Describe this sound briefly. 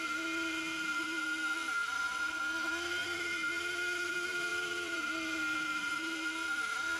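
CNC mill spindle running with an end mill cutting hardened steel under mist coolant.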